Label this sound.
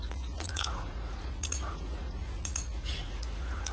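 clicks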